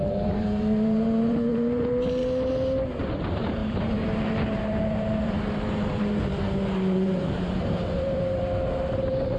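Sport motorcycle engine heard from the rider's helmet camera, its pitch rising under acceleration for about three seconds, then a shift, then running steadily at road speed, with wind rushing over the microphone.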